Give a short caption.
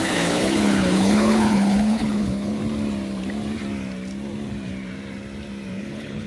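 Nissan Patrol's swapped BMW M57 twin-turbo straight-six diesel working hard up a steep muddy climb.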